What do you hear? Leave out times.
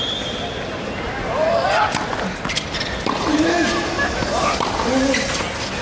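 Tennis rally on a hard court.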